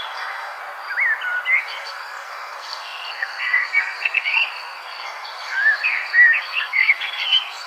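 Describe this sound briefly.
Birds chirping in many short, quick calls over a steady high insect trill, a nature-sounds ambience.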